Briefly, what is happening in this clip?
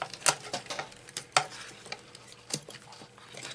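Fingers handling the loose amplifier board and wiring inside a Hacker RP25A transistor radio's chassis: irregular clicks and light taps of plastic and metal.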